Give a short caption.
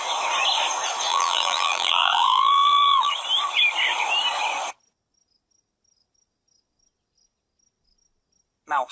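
Recorded animal calls in three separate stretches with near silence between them.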